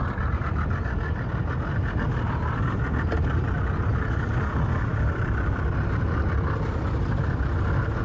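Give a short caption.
Boat engine idling with a steady low rumble.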